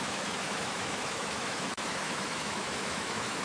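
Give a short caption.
Mountain valley stream rushing over rocks in a steady, dense wash of water noise.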